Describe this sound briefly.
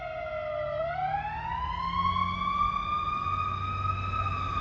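Ambulance siren on a slow wail.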